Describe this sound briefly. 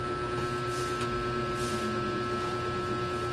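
A steady electrical hum made of two constant tones, a low one and a higher one, with a few faint clicks and brief soft rustles.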